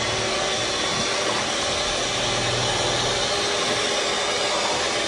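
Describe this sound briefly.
Electric hand mixer running steadily, its beaters whisking wet tamale masa in a plastic bowl.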